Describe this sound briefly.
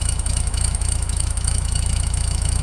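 1971 VW Beetle's air-cooled flat-four engine idling steadily with an even exhaust pulse. The engine needs a tune-up but sounds relatively healthy.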